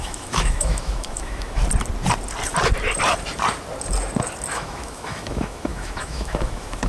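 A dog making short whimpers and yips, among scattered sharp clicks and crunches.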